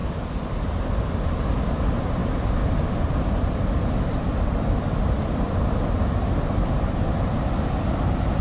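Steady rushing noise, heaviest in the low end, swelling slightly about half a second in.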